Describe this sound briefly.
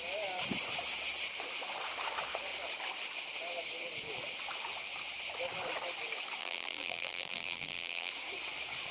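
Cicadas singing in a steady, unbroken high-pitched chorus, with small waves lapping more quietly on a pebble shore underneath.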